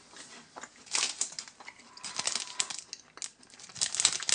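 Plastic candy-bar wrapper crinkling as it is handled, in three short rustling spells about a second in, around two and a half seconds in, and near the end.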